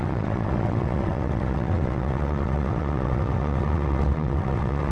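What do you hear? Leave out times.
Truck engine droning steadily with road noise, heard inside the cab at highway speed.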